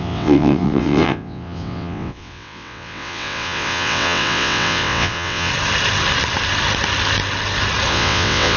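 Crawfish sizzling in a skillet of garlic butter seasoning: a steady frying hiss that builds up a second or so after a cut and then holds, with a few light clicks of the spatula. Before it, a low steady hum with a few knocks at the boiling crawfish pot.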